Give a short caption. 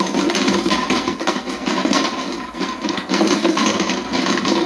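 A plastic water bottle crinkling and clicking as it is handled close to the microphone.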